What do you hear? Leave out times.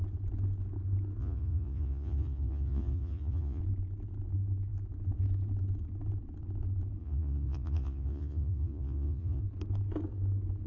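Steady low rumble of a bike riding a rough dirt and gravel track, picked up by a camera mounted on it, with scattered sharp clicks and knocks from stones under the wheels.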